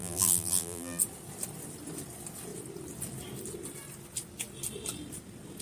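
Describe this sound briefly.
Eating by hand.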